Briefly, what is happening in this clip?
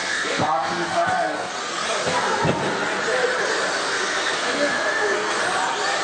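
Several radio-controlled dirt-oval race cars running laps, their electric motors whining and rising and falling in pitch as they pass, with voices talking over them.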